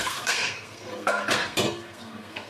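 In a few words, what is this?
kitchen sink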